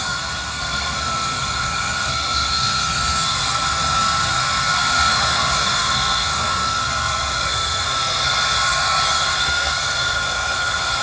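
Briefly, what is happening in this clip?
Avro Vulcan XM655's Rolls-Royce Olympus turbojets running steadily in a ground run: a high, even whine over a constant rush of jet noise.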